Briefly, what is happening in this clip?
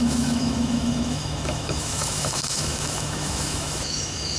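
An elk bugle.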